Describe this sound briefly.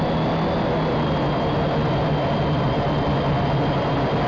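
Quadcopter's electric motors and propellers hovering, heard close up from its onboard camera: a loud, steady whine whose pitch wavers gently up and down as the motors hold position.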